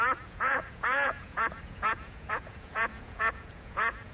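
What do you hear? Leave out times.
White domestic ducks quacking.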